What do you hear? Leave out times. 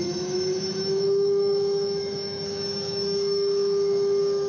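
Five electric spindle motors of a multi-head CNC router spinning up.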